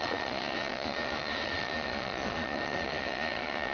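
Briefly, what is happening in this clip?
A Boeing 757-200 airliner's jet engines running at taxi power as it rolls slowly along the runway. It is a steady rumbling roar with a thin, high whine held on one note.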